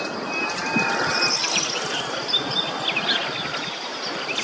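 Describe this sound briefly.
Outdoor countryside ambience: scattered small-bird chirps over a steady, thin high-pitched buzz.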